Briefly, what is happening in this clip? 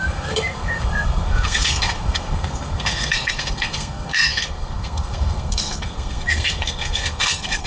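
Metal clinks and clanks of a twig stove's parts and a metal pot being handled and set together, a dozen or so sharp knocks at uneven intervals, some with a brief metallic ring.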